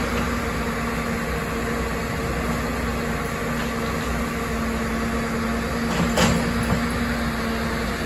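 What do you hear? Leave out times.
Caterpillar 319D excavator's diesel engine running steadily under working load, with a steady drone from its engine and hydraulics as it swings and loads soil.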